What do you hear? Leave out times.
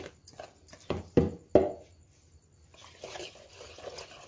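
Spatula stirring thick mango semolina cake batter in a plastic bowl: a run of quick, wet scraping and slapping strokes.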